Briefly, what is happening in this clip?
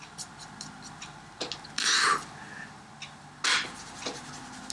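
Hand and clothing sounds of someone signing.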